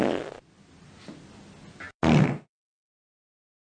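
A fart, one short burst of about half a second, a little over two seconds in, just after the last sung note fades.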